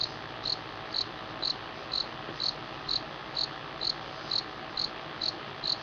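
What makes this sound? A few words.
cricket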